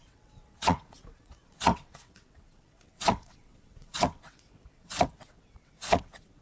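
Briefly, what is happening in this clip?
Cleaver blade striking a round wooden chopping board as a whole fish is cut.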